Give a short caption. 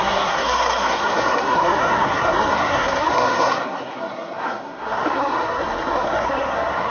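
Leyland National single-deck bus driving past and pulling away.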